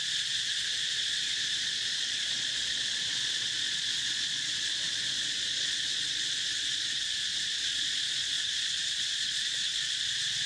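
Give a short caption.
Steady chorus of insects, a continuous high-pitched drone that holds unchanged throughout.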